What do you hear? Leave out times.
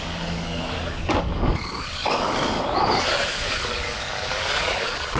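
Arrma Kraton 4S RC truck's brushless electric motor whining up and down over and over as the truck speeds up and slows, with a few sharp knocks.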